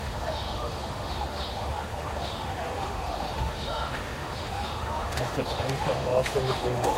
Westufer des Orankesees, Orankestrand, Berlin, Germany - Kids enjoying open air swimming heard from across the lake
Such beautiful warm weather - 28C, sun and blue sky. Kids enjoying open air swimming pools is one of Berlin's definitive summer sounds. Regularly mentioned as a favourite. The loudspeaker announcements reverberate around the lake.